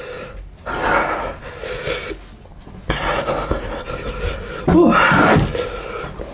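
A man panting hard through his open mouth, several long rough breaths, from the burn of an extremely hot chili chip. A louder, partly voiced huff comes about four and a half seconds in.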